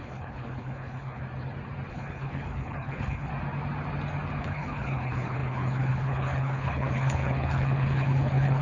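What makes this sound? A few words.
car engine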